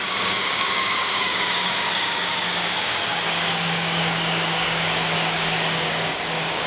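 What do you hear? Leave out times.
Airliner jet engines running at taxi thrust, a steady dense rush of noise.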